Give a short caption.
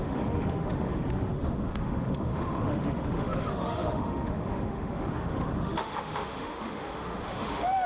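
Wind rushing over the microphone and the rumble of a steel flying roller coaster train running along its track, with riders yelling a few times.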